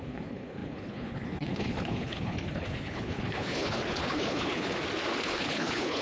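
Wind buffeting the microphone, a steady rumbling rush that grows louder about one and a half seconds in, with a few small clicks and knocks.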